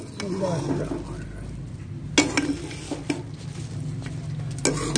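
A metal slotted spoon stirring and fluffing freshly steamed rice in a metal cooking pot, with scrapes and knocks of the spoon against the pot. The sharpest knocks come about two and a half seconds in, again a second later, and near the end.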